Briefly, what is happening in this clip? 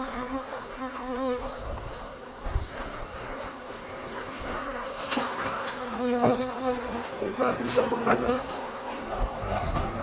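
Several honeybees buzzing faintly, their overlapping wingbeat hums wavering up and down in pitch.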